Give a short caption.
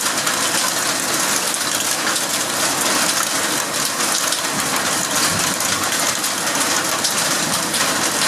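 Heavy rain pouring down on foliage and open ground, a dense steady hiss of countless drops.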